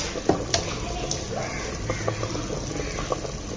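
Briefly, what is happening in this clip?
Mutton curry gravy with potatoes boiling and bubbling in an open aluminium pressure cooker. Steady bubbling, broken by a few sharp clicks.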